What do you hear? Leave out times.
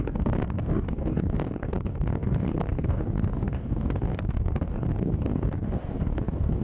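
Wind rushing and buffeting over a camera microphone on a Triumph Tiger 800 XCx motorcycle moving at road speed: a loud, steady, dense rumble.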